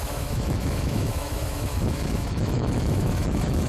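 Strong, gusty wind buffeting the microphone: a loud, low rumbling roar that dips briefly at the very start, then holds steady.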